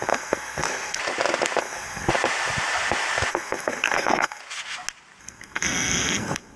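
Irregular crackles and sharp clicks over a faint hiss. The sound cuts out about five seconds in, then comes back as a short burst of hiss that ends in one loud click.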